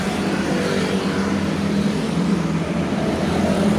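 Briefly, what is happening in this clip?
Road traffic: cars driving past on a busy road, a continuous engine and tyre drone that swells and eases as vehicles go by.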